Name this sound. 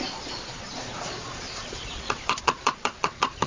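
cleaver chopping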